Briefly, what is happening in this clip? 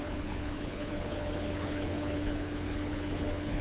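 Generator set on board a former JNR 203-series coach (KuHa 202-3) running steadily while the train stands still: a constant machine hum with a steady tone on top.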